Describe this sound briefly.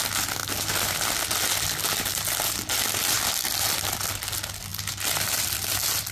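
Clear plastic wrapping crinkling unevenly as hands handle and work at a cellophane-wrapped item.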